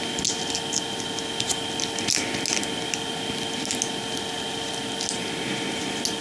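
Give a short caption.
Small precision screwdriver tip tapping and scraping on a tiny backlight inverter circuit board: a scatter of faint, irregular clicks.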